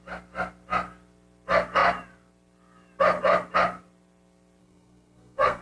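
A dog barking in short, sharp barks, in quick runs of three, two, three and two with pauses between; the first run is quieter than the rest.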